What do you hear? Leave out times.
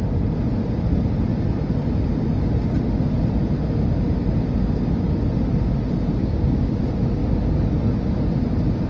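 Steady low roar inside the cabin of an Airbus A319-100 on final approach, heard from a window seat beside the wing: jet engine and airflow noise.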